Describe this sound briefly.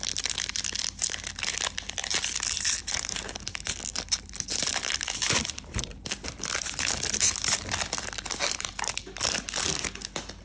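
Trading cards being flicked through one at a time.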